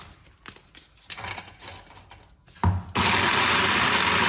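A few light knocks as chocolate biscuits go into a plastic chopper bowl and the motor unit is fitted. Then, about three seconds in, the hand blender's chopper starts with a thump and runs loud and steady, grinding the biscuits into crumbs.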